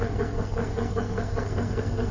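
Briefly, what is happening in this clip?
Miyako MAW-12QS 12 kg washing machine on its spin cycle with a load of clothes.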